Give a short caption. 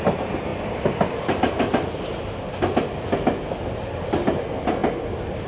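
A Class 66 diesel freight locomotive.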